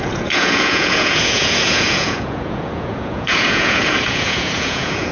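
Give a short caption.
Humpback whales blowing at the surface: three sudden, forceful exhalations.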